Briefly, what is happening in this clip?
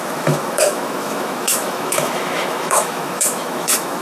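Metal potato masher clinking and scraping against a stainless steel bowl as boiled potatoes are mashed, in irregular sharp clicks.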